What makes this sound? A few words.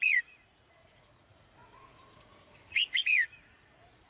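bulbul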